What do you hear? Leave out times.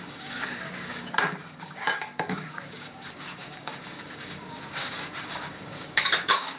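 Steel dishes and pots being washed by hand: continuous scrubbing and scraping, with scattered clanks of metal pans knocking together.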